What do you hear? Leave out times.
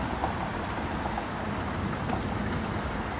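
Rain falling steadily during a severe thunderstorm, an even hiss throughout.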